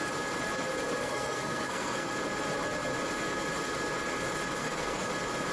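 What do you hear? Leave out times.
Metal lathe running steadily while its cutting tool turns an external trapezoidal thread on a steel bar.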